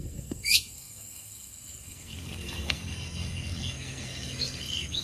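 Birds calling: one sharp, sweeping call about half a second in, then a few short whistled chirps later on, over a low rumble.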